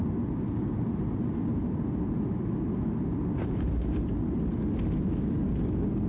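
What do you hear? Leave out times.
Jet airliner on its landing rollout, heard from inside the cabin: a loud, steady rumble of the wheels on the runway and the engines.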